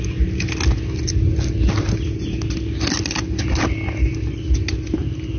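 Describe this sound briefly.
Scattered light clicks and rustles of cauliflower florets being handled in a wicker basket, over a faint steady low hum.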